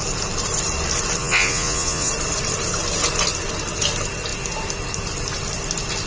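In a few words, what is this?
simmering gravy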